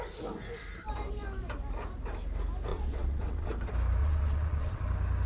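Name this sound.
fuel filter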